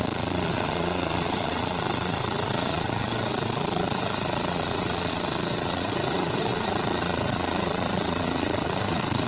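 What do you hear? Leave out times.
Eurocopter EC135 twin-turbine air-ambulance helicopter running on the ground.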